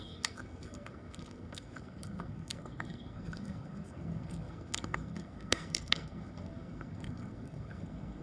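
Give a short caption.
Pieces of a baked red clay surai (water pot) being bitten and chewed: irregular sharp crunches, bunched in clusters, with quieter chewing between them.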